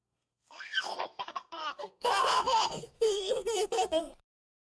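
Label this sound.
baby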